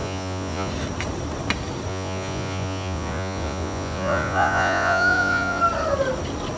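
A rooster crowing once: one long call of about two seconds, rising at the start and drooping away at the end. Two faint clicks come before it.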